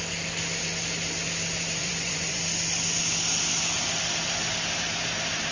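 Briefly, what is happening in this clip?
Steady machinery running.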